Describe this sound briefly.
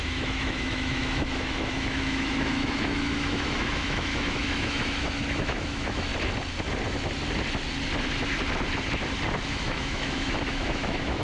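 KTM 890 Adventure's parallel-twin engine running while under way, its note drifting slightly up and down, with steady wind noise on the microphone.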